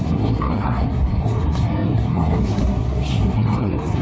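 Steady low rumble of a Hokkaido Shinkansen train running at speed, heard from inside the passenger car, with voices talking faintly underneath.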